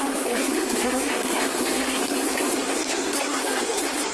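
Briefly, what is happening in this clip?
Large dogs, a Saint Bernard and a Newfoundland, panting close by over a steady low hiss, with scattered light clicks.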